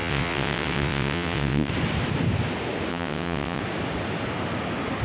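A river rushing over rocks, a steady noise, with wind buffeting the microphone.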